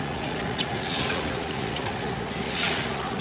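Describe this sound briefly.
Restaurant dining-room background noise, a steady low murmur, with a few light clicks and clinks of tableware and a few brief soft rushes of noise.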